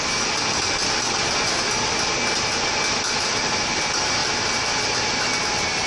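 A Scania K230UB bus's rear-mounted diesel engine running as the bus travels, heard from inside the saloon as a steady drone. A scatter of sharp clicks and rattles from the body and fittings comes through, the loudest about three seconds in.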